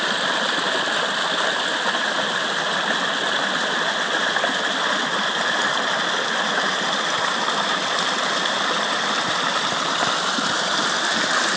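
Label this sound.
stream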